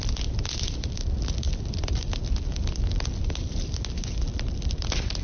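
Wood fire crackling in a fireplace: many irregular sharp pops and snaps over a steady low rumble.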